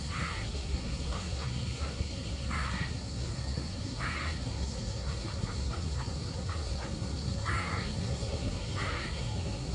Chubb Trail, Eureka, Missouri, USA - 1923 Tunnel
Recording from within a tunnel that passes under train tracks. Anthrophonic sounds greater from the left channel and biophonic greater from the right channel.